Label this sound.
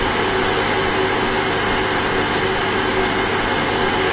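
room tone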